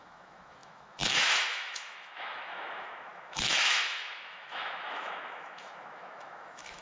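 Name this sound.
rifle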